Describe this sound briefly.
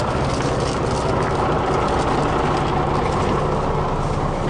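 City bus engine running steadily, a constant low drone with an even rumble.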